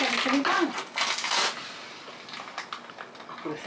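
Knife puncturing a vacuum-sealed plastic bag: one brief, sharp pop of air rushing in about one and a half seconds in, with soft plastic rustling around it.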